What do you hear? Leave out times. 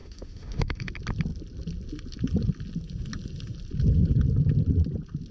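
Underwater recording.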